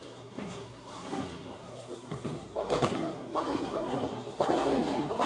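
Bowling alley din: a bowling ball thuds onto the lane about three seconds in and rumbles down the wood, over the rolling balls and clatter of the neighbouring lanes.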